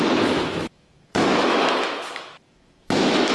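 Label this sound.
balloon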